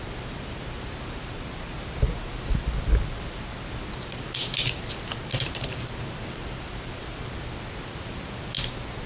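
Handling noise from working around an RC car's chassis and wiring: a few light knocks, then sharp plastic clicks, the loudest about four and a half seconds in and one more near the end.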